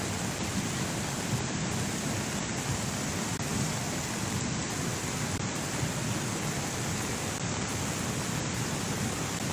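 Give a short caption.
Floodwater rushing down a street in a fast torrent: a loud, unbroken, steady rush of water.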